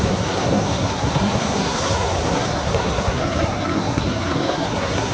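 Aircraft flying over: a steady, loud engine noise.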